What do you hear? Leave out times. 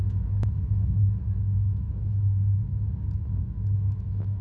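Steady low cabin rumble of a Boeing 737-800 on approach to land, its CFM56-7B jet engines and the airflow heard from inside the cabin by a window seat over the wing.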